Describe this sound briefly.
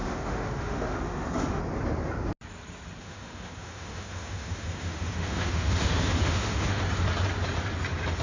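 Diesel-hauled trains passing.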